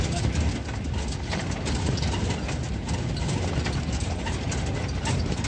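Engine and road noise of a moving vehicle: a steady low rumble with frequent small knocks and rattles.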